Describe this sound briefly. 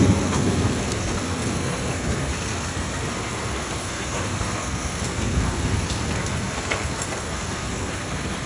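Steady rain falling, with rolling thunder rumbling low at intervals.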